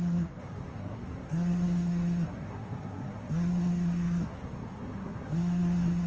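Smartphone on a bed mattress vibrating with an incoming call: four low buzzes, each about a second long, spaced about two seconds apart. The call goes unanswered.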